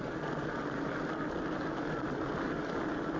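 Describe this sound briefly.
Ecotric 26-inch fat-tire electric bike riding fast along a dirt trail at about 20 mph: a steady hum from the wide tires on the ground and wind rushing over the chest-mounted camera.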